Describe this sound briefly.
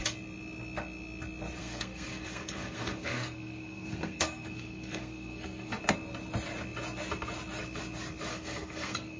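A toothbrush scrubbing and scraping along refrigerator condenser coils, with frequent small clicks and taps as the brush and a thin tool knock against the metal tubes and wires, over a steady hum.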